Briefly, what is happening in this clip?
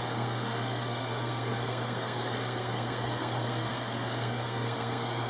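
Surgical smoke evacuator running during CO2 laser ablation of a skin growth.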